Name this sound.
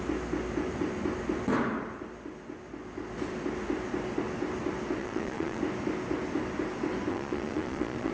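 machinery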